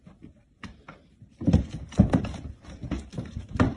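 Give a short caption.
Cats play-fighting on a wooden floor.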